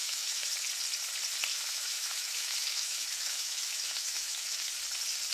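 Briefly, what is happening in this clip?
Tortillas dipped in red chile sauce frying in olive oil in a nonstick skillet: a steady sizzle with fine crackling.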